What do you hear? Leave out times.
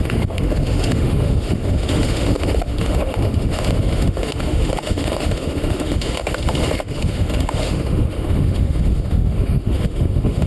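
Mountain bike riding fast down a dirt trail: a continuous low rumble of tyres and bike, with frequent rattles and knocks as it goes over roots and bumps.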